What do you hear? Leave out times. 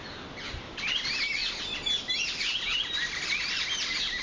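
A flock of Sri Lanka orange-billed babblers chattering with dense, high-pitched squeaky calls.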